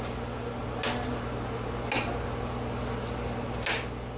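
Kitchen knife striking a plastic cutting mat while dicing strawberries: four sharp chops about a second apart.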